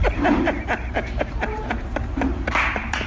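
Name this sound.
clapping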